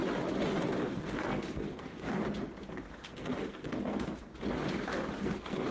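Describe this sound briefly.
Plastic ball-pit balls rustling and clattering as golden retriever puppies clamber through them, with soft low cooing sounds mixed in.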